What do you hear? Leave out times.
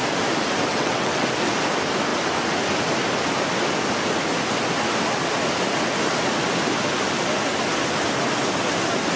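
Steady rush of water from waterfalls and cascades.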